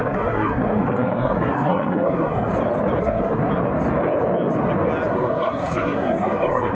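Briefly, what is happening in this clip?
F-16 fighter jet's engine heard from the ground as the jet manoeuvres overhead: a loud, steady rush of jet noise.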